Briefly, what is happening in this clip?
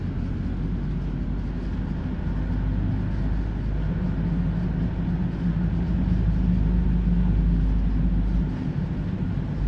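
Konstal 105Na tram running, heard from inside the car: a steady rumble of wheels on rail with the hum and a faint whine of its LTa 220 traction motors.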